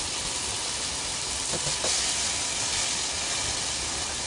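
Marinated pork steaks sizzling steadily on a hot electric grill plate, with a couple of faint taps about two seconds in.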